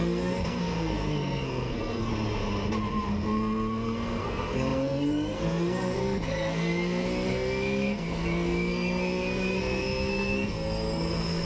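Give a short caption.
Porsche 911 GT3 Cup race car's naturally aspirated flat-six engine at racing speed, heard from inside the cockpit.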